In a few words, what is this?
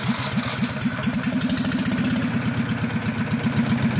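diesel engine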